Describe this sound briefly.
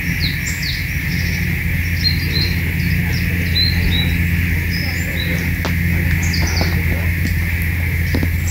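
Small birds chirping in short, scattered calls, faint, over a steady hiss and a low steady hum.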